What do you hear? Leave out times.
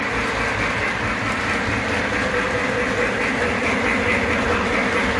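Electric model freight train running around its track, a steady rolling clatter of wheels on the rails with a faint wavering motor hum.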